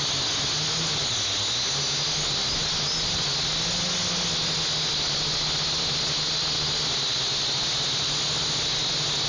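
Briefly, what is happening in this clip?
UDI U818A quadcopter's motors and propellers whirring loudly as heard from its onboard camera, a steady low hum under a high whine, the pitch wavering a little.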